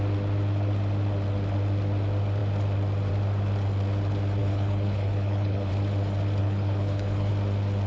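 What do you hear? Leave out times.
Gas lawn mower engine running at a steady, constant speed while cutting grass: an even, unchanging drone.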